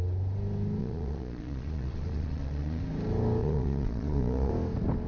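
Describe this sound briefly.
Subaru BRZ's flat-four boxer engine heard from inside the cabin, revving up and dropping back again and again as the car is driven hard through a course.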